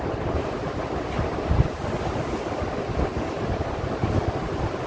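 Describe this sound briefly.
Steady rushing background noise with no speech, with a few brief low bumps scattered through it.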